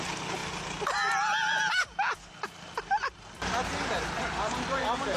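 Voices from the clip shouting and talking outdoors over a low engine hum, with a burst of high-pitched shouting about a second in and several sharp knocks right after it.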